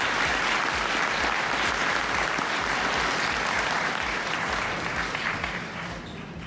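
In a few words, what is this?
applause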